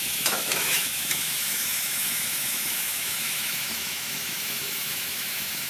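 Minced mutton sizzling steadily as it browns in a frying pan, with a few scrapes of a steel spatula against the pan in the first second or so.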